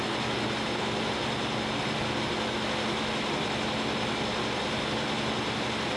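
Steady drone of running machinery: an even rushing noise with a low hum under it, unchanging throughout.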